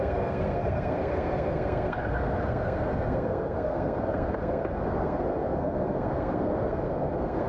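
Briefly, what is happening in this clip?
Steady rush of airflow over an electric RC aircraft's onboard camera in flight.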